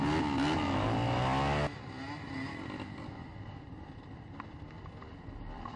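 Dirt bike engine revving hard close by, its pitch rising and falling with the throttle. It cuts off abruptly about two seconds in, leaving a much quieter background with faint engine noise.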